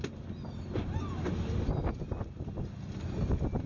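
Fishing boat's engine running with a steady low hum, with scattered knocks and clatter on the deck and wind on the microphone.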